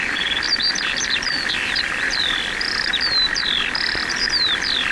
4 channel recording of little pond: hydrophones and small omni